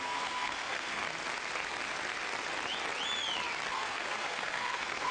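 Studio audience applauding and cheering, with one high rising-and-falling whistle about three seconds in.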